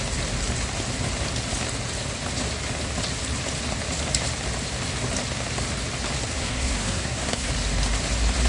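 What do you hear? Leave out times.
Steady rain falling, with a hiss of drops and faint scattered patters.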